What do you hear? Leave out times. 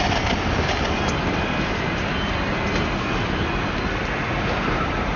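Steady engine noise of a Cessna 680 Citation Sovereign business jet's twin turbofans as it lands and touches down on the runway.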